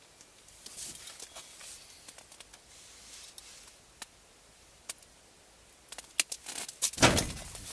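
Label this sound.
fishing reel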